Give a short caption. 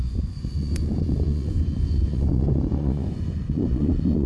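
Multirotor drone flying overhead on an automated guided-flight leg, its propeller noise heard from a distance as a steady faint whine over a low, uneven rumble.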